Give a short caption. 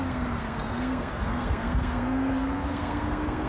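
Outdoor ambience: small birds chirp now and then.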